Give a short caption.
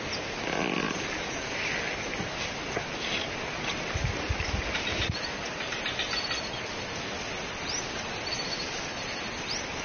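Insects droning steadily at a single high pitch.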